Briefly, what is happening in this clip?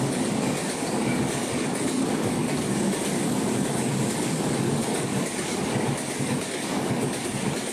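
Humsafar Express passenger coaches behind a WAP-7 electric locomotive rushing past at speed. The wheels clatter over the rail joints in a rapid, steady clickety-clack.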